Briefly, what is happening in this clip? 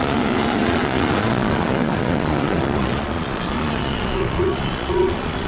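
Busy city street traffic: engines running in a steady din, with vehicle horns tooting now and then.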